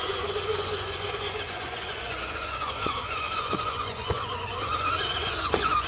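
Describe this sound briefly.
Axial AX10 Deadbolt RC rock crawler's 35-turn electric motor and gears whining as it crawls.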